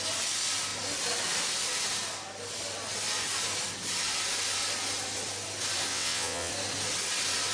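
MK-60KZ sugar sachet packaging machine running, a steady hiss that swells about every one and a half seconds as it cycles, over a low steady hum.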